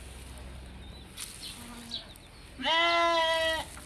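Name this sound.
sheep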